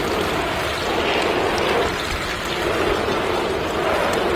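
Water showering from a plastic watering can's rose onto small pots of soil and wet cardboard: a steady spray.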